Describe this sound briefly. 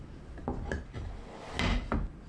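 Plywood pieces of a shop-made angle jig knocked and slid together on a cutting mat, with a plastic star knob fitted and turned down: a quick run of sharp wooden clicks and knocks.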